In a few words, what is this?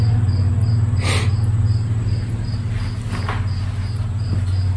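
cricket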